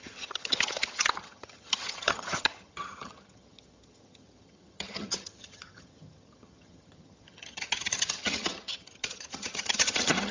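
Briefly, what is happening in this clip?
Utility knife blade shaving a dry, hard bar of soap.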